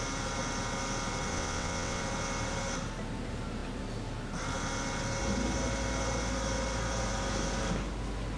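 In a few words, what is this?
electric motor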